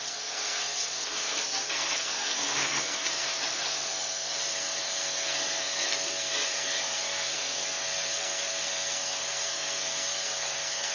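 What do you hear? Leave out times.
NESCO high-pressure washer running, its jet of water hissing steadily against a vehicle over a constant motor hum.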